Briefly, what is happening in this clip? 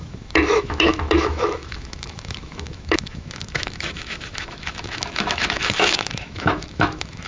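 Folding knife cutting food on a wooden cutting board.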